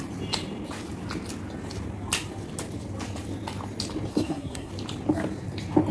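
Close-up mouth sounds of people chewing and biting crisp fried pakoras and rice, with scattered short crunches and clicks. A steady low hum runs underneath.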